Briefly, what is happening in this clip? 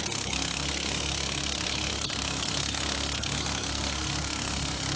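Narrow wooden tour boat's motor running steadily at cruising speed, with a constant high hiss over the engine drone.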